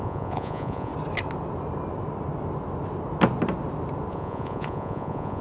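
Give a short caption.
A few sharp clicks and taps of a cardboard parts box being handled as a plastic oil-seal mounting sleeve is put into it and its flaps are folded shut.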